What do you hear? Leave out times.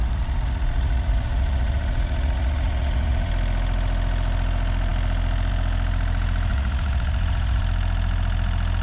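Takeuchi TB235-2 mini excavator's diesel engine running steadily under hydraulic load while the bucket and thumb work a small stump out of the ground.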